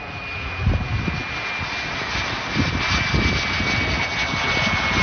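A radio-controlled Shock Jet's model turbine engine whines in flight. The steady high whine sinks slightly in pitch and grows louder as the jet comes closer. Low rumbles of wind hit the microphone.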